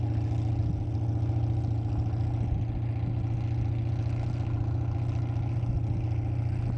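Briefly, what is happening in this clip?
Lifted Chevy mud truck's engine running steadily at low revs as it crawls through muddy water.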